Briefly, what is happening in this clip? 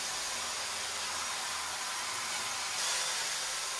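Corded drill spinning a wire brush against rusty steel floor framework, scouring off loose rust.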